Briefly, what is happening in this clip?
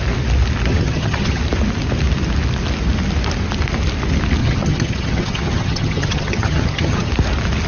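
Steady rain falling on dead leaves and the ground: an even hiss with scattered ticks of single drops and a low rumble underneath.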